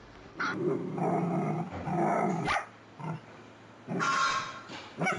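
Small dogs barking in several separate short bursts.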